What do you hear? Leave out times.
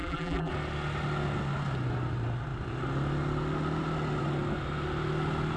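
ATV engine running while riding along a dirt trail.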